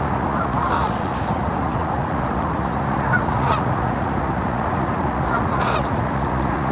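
About three short bird calls, one about half a second in, one near the middle and one near the end, over a steady background noise.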